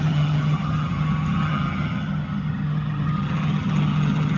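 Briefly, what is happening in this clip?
Mini combine harvester's engine running steadily while cutting rice, an even low hum.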